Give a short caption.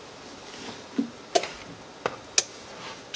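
Metal cookie scoop clicking and tapping against the mixing bowl and the foil-lined baking pan as dough is scooped out and dropped.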